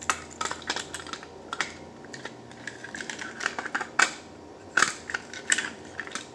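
Irregular light clicks and taps of a small screwdriver working a screw in a small plastic toy train engine, the plastic body ticking as it is handled, with a few sharper clicks about three and a half to five and a half seconds in.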